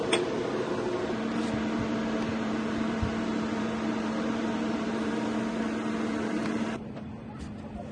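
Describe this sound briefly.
Laser engraver running with a steady machine hum and fan noise while it marks a metal dog tag.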